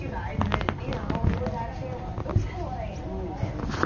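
Baby raccoon chattering in short, wavering calls while it wrestles with a boxer dog, with scuffling and a run of sharp clicks in the first couple of seconds.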